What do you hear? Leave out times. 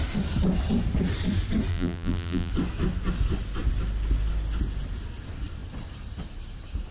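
Steam locomotive working hard as it pulls away.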